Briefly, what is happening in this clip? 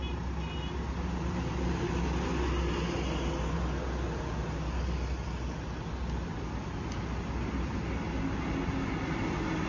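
Heavy diesel trucks and highway traffic running steadily.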